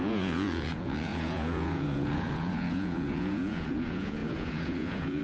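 Several off-road dirt bike engines running hard together, their pitch swinging up and down again and again as the riders work the throttle and shift.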